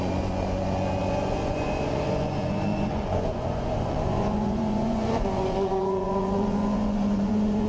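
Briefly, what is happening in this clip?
BMW E30 race car's engine heard from inside the cockpit under hard acceleration, its pitch climbing in steps through the gear changes.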